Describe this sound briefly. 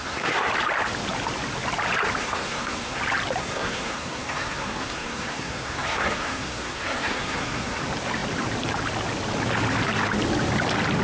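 Small waves lapping and splashing irregularly at the lake's edge.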